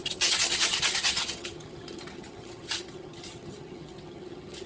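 Crinkly rustling of a paper gelatin packet being handled, a quick run of rustles in the first couple of seconds and one small tick about three seconds in, over a faint steady hum.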